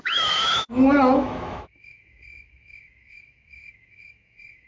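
A woman's muffled whimpering and moaning, with a short high squeal that rises sharply about half a second in. Then a cricket chirps steadily and faintly, about two and a half chirps a second, over otherwise dead silence.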